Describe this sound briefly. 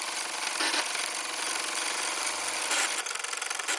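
Model steam plant under steam.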